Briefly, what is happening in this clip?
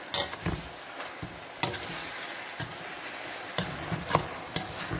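Chicken pieces sizzling in a steaming wok while a plastic ladle stirs and turns them, knocking and scraping against the pan now and then.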